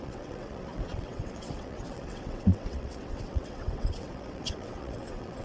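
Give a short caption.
Pencil scratching on paper as a sketch is drawn, with irregular soft low knocks.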